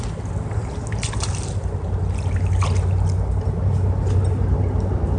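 Hooked trout splashing at the water's surface in short bursts as it is reeled in and swung out of the water, over a steady low hum.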